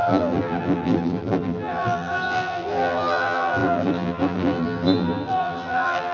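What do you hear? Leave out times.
Futsal ball being kicked and bouncing on a wooden indoor court, with players' voices calling out on the court.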